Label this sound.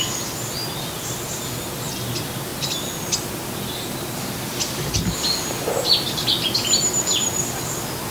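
bird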